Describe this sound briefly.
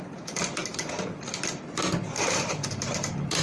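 Sewing machine stitching slowly alongside a pearl-bead lace, a steady low hum with irregular clicks and knocks of the needle mechanism. It is run gently because a hurried stitch near the pearls can break the needle.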